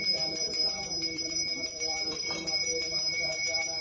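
Puja bell rung rapidly and without a break for the harathi, its ringing held as steady high tones, over a voice chanting.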